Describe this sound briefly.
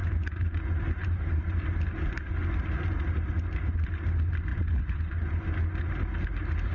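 Steady loud rumble of wind and road vibration from a bicycle rolling over asphalt, picked up by a seat-post-mounted GoPro Hero 2, heaviest in a deep low drone.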